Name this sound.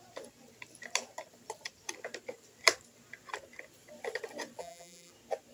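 plastic organizer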